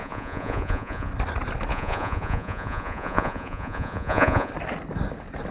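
Mountain bike rolling fast down a dry dirt and gravel trail, heard from a camera on the rider: a steady rush of wind and tyre noise with frequent small clicks and rattles from the bike, and a louder surge about four and a half seconds in.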